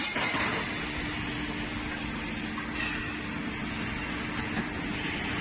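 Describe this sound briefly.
Steel drum band production-line machinery running with a steady low hum.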